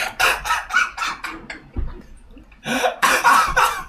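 A man laughing hard and breaking into repeated coughs in short bursts, after a rap beat cuts off just after the start.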